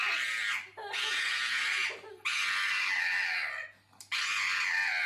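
Loud, harsh screaming in four cries of about a second each, with short gaps between them and the pitch sliding down at the end of each cry.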